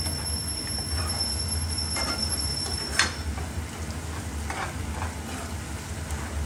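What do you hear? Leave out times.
A spatula stirring and scraping in a non-stick kadai of peas, onion and garlic frying in ghee, with a soft sizzle and repeated taps of the spatula on the pan.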